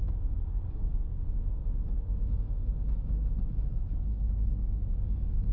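Motorhome on the move, heard from inside the cab: a steady low engine and road rumble.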